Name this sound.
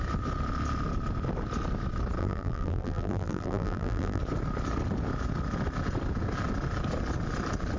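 dune buggy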